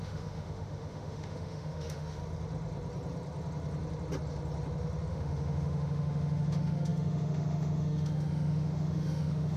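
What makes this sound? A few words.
diesel engine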